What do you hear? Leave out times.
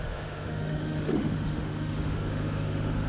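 Boat motor running steadily.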